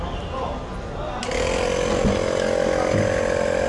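A steady, high-pitched mechanical drone from a small motor or power tool starts suddenly about one and a half seconds in and holds on. A single sharp click, consistent with a car door latch opening, comes shortly after.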